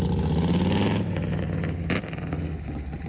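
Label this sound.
fireworks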